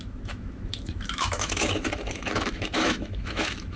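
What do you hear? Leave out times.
Close-miked crunching and chewing of crisp panipuri shells filled with spicy pani.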